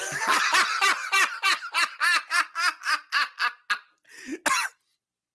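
A man laughing hard, a long run of rapid 'ha' bursts at about four a second that taper off about four seconds in.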